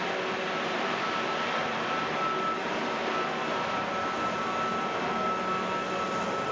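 Radio-controlled model helicopter flying and hovering low, its motor and rotors giving a steady whine over a rushing noise.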